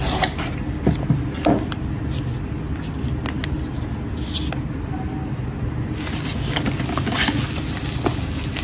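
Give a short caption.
Bubble wrap and paper packaging being handled: scattered crinkling and rustling.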